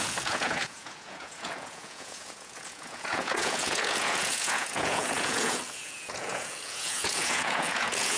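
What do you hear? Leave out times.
Mountain bike ridden past several times on a loose, dusty dirt trail: knobby tyres skidding and crunching through dirt and gravel.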